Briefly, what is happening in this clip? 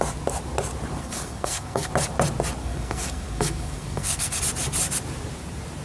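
Chunky square charcoal block being worked on drawing paper in short strokes: a scattered run of light scratches and ticks as the block marks and drags across the paper.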